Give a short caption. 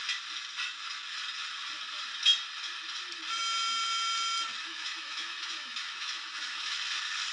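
Class 08 shunter's English Electric six-cylinder diesel engine running with a steady pulse, heard thin, with little low end.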